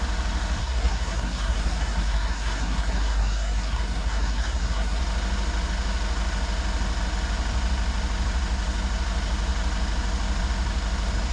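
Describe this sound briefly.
An engine idling steadily with a constant low hum.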